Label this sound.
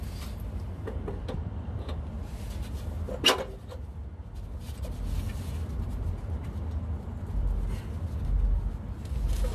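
exhaust parts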